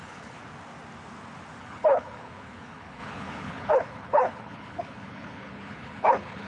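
A dog barking in short single barks, about six in all. There is one bark, then a pair about three and a half seconds in, then three in quick succession near the end.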